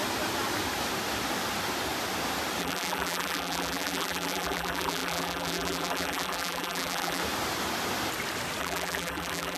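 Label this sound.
waterfall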